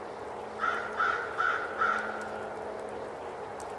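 A crow cawing four times in quick, even succession about a second in, over faint woodland background.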